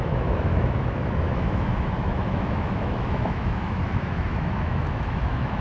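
Steady noise of passing road traffic on a nearby highway.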